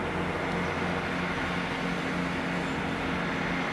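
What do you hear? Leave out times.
Class 47 diesel locomotive's Sulzer twelve-cylinder engine running at a steady low hum as it hauls a train of coaches slowly round the curves.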